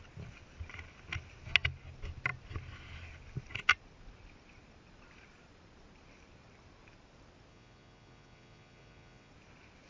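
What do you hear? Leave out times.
Inflatable kayak being paddled on calm water.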